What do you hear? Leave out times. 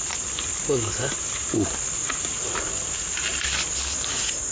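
Steady high insect drone throughout, with scattered small clicks and knocks as a wooden stick pushes fried chicken from a clay pot onto a banana leaf.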